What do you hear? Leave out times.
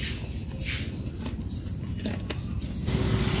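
Water poured from a plastic bottle onto the heating pack of a self-heating hot pot, splashing and dripping, with birds chirping.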